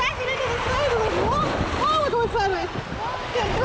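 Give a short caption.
Water rushing and splashing along a water-slide flume under a rider's tube, with many short, rising-and-falling excited cries and exclamations over it.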